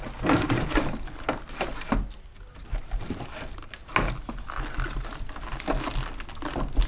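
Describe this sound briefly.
Irregular rustling, scraping and knocking as a vacuum brake booster is worked loose and pulled out of a Jeep Wrangler JK's engine bay, rubbing against hoses and the wiring harness.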